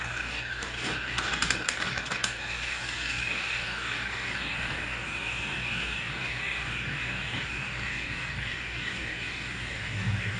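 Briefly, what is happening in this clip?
Battery-powered TrackMaster toy train engine running along its track, its small motor and gears whirring steadily.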